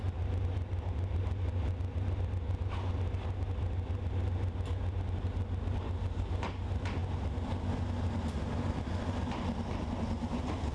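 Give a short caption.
Thai diesel railcar express train running past along the platform, its diesel engines rumbling steadily while the wheels click over the rail joints.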